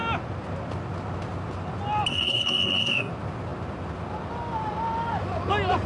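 A single steady whistle blast about a second long, sounded as the signal to start raising a drilling derrick, over the steady low running of heavy crawler-tractor engines.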